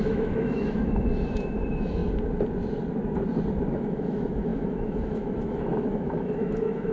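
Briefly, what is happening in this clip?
Belt-drive electric skateboard's motors whining, the pitch rising and falling with speed, over the rumble of the wheels on pavement and wind on the helmet microphone.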